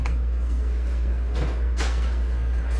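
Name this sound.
keyboard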